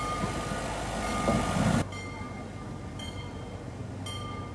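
Wismar railbus running on the track, its engine and wheels growing louder as it comes close, then dropping abruptly after about two seconds to a quieter, steady running sound from farther off.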